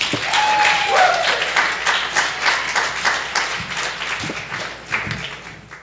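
Audience applauding, with one short falling cry about half a second in. The clapping thins out and fades away to silence shortly before the end.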